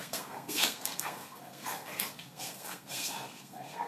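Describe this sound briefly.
A dog barking in short, irregular bursts, with scattered clicks and knocks from its scuffling on a tiled floor.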